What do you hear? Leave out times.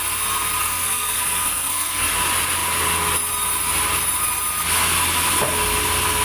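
Large sawmill band saw running and cutting through a big log: a steady machine tone over the noise of the blade in the wood.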